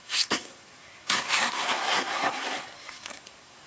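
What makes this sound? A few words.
power drill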